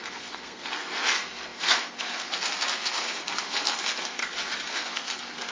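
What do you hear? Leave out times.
A sheet of parchment paper crinkling and rustling as it is folded into quarters by hand, a string of irregular crackles.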